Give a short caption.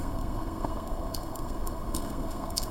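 A person chewing flaky laccha paratha with paneer tikka masala.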